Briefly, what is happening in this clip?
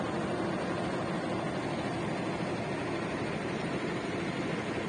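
KAI CC 206 diesel-electric locomotive passing at close range, its engine running loud and steady.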